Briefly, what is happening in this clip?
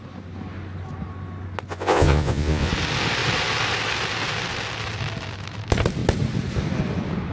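Aerial fireworks shells bursting in a steady series of sharp booms.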